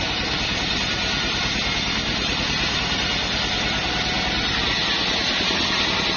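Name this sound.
band sawmill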